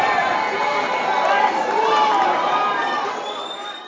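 Crowd chatter: many people talking at once, fading out toward the end.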